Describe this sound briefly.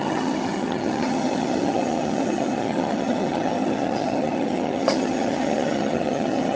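Taiwanese-made 100,000 BTU propane wok burner running on high: a loud, steady rush of gas and flame.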